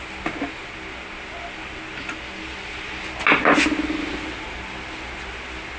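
A few faint taps, then two sharp metallic clinks in quick succession about three seconds in, ringing briefly.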